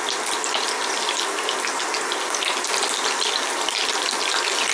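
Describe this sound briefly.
Hot vegetable oil sizzling and crackling around breaded chicken nuggets in a ceramic frying pan.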